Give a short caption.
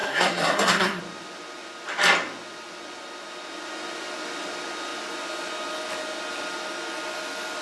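A few knocks and clatters as a metal clamp is set on a steel welding table over a steady machine hum.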